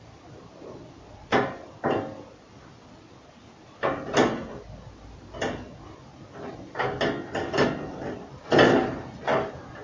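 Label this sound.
knocks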